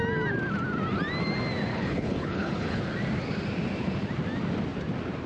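Wind rushing over the microphone and the Steel Eel coaster train rumbling along its steel track at speed. Riders scream twice in the first couple of seconds, one lower whoop and then a higher scream.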